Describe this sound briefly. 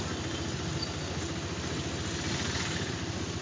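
Auto-rickshaw's small single-cylinder engine running steadily with a fast, even pulsing, heard from inside the open passenger cabin.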